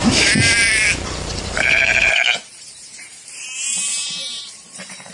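A sheep bleating three times, the third call fainter: a ewe calling for her lamb, which is shut inside away from her.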